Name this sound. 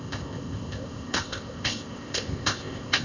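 phone tapping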